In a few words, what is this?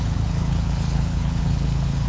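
engine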